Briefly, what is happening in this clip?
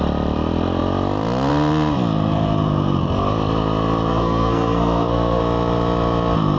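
Honda CRF250X's single-cylinder four-stroke engine being ridden, its pitch rising and falling over and over as the throttle is opened and closed through the gears.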